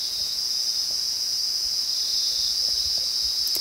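A steady, high-pitched insect chorus from crickets or similar insects, running unbroken. A faint low rumble is underneath, and there is a single small click near the end.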